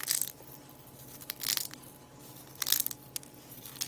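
Eggshell crunching and crackling as it is crumbled between the fingers, in four short bursts about a second apart.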